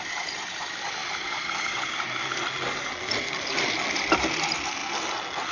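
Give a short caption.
Battery-powered Trackmaster toy engine running slowly along plastic track, its small motor and gears whirring with a fine steady ticking; the batteries are nearly flat.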